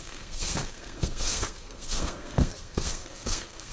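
A stiff plastic brush raked through the fur of a salt-cured black bear hide, faint scratchy strokes at about two a second, with a few soft knocks.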